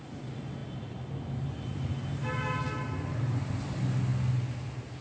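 A motor vehicle's engine rumble swelling as it passes, with a short horn toot about two and a half seconds in.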